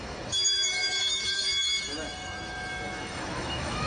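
A track-cycling bell rings loudly for about a second and a half, then dies away. It is the final-lap bell, signalling that the riders have started their last lap.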